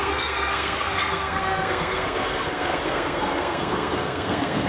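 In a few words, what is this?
freight train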